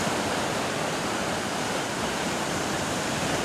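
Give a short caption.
Caribbean Sea surf breaking against a rocky shoreline.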